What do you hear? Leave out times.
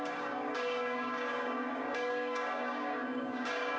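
Bells of Prato Cathedral (Duomo di Santo Stefano) ringing a festive full peal, the 'plenum'.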